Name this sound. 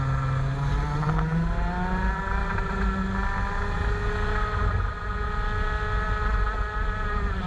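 engine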